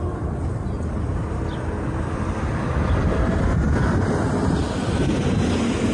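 Low rumble of a distant engine that swells about three seconds in, with wind buffeting the microphone.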